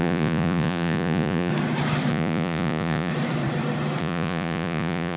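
Steady low machine hum in the room, with a few faint soft rustles of a hand handling the spiralized zucchini strands on the plate.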